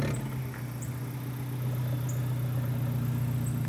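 Alfa Romeo 4C's turbocharged four-cylinder engine running at low revs as the car is driven slowly forward onto the car transporter's upper deck. A brief clunk comes just after the start, and the engine grows a little louder about two seconds in as it is given gas.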